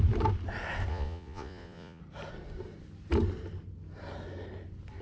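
A cyclist's heavy breathing with the camera close to his chest: short, hard breaths about one a second, fading over the stretch. A single sharp knock comes about three seconds in.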